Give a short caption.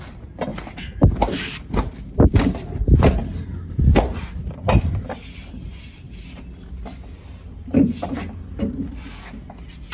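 A cloth rubbing and wiping the padded seat of a weight bench, with scattered knocks and thumps from the bench being handled.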